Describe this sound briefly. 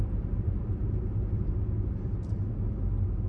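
Car cabin road noise while driving: a steady low rumble of tyres and engine.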